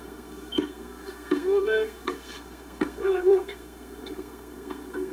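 A basketball bouncing on an outdoor court: a handful of sharp knocks, roughly one every second. Faint voices of the players are heard between them.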